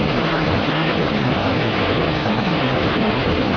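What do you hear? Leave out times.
Steady rush of fast-flowing water, an even hiss-like noise with no change in level.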